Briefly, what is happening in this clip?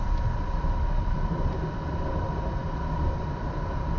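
Passenger train ride heard from inside the coach: a steady low rumble of the wheels on the track, with a thin steady whine.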